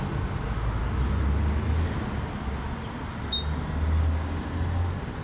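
Steady low rumble of road traffic and vehicles around a gas station forecourt. One short high beep sounds about three and a half seconds in as a button on the fuel pump is pressed.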